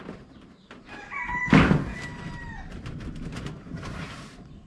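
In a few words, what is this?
rooster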